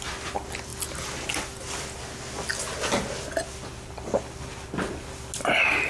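A man chewing and drinking milk from a clear plastic cup: quiet mouth sounds and swallows with scattered small clicks, and one louder burst about five seconds in.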